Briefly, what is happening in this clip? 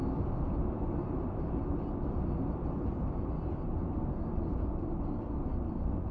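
Steady low rumble of a car's tyres and engine heard from inside the cabin while driving along at an even speed, picked up by a dashcam microphone.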